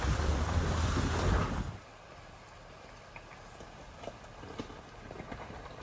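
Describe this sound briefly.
Truck driving through a shallow creek crossing: engine running under a dense wash of water and tyre noise.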